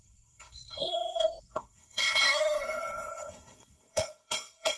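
Metal ringing like a bell: a short ring about a second in, then a louder strike whose ringing fades over about a second and a half. From about four seconds in there is a run of five sharp knocks, roughly two or three a second.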